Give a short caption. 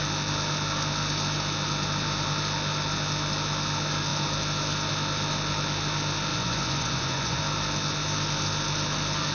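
Aquarium air pump humming steadily, a constant low hum with a light hiss.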